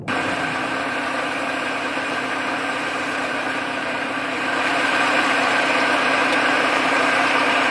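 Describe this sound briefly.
Muffled underwater sound of bubbles, with small clicks and crackles.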